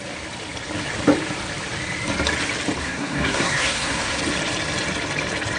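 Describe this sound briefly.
Thick beef masala bubbling as it simmers in a steel pot.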